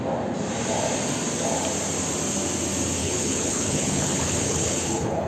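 Sauna steam generator hissing steadily, starting about half a second in and cutting off near the end, over a steady low rumble.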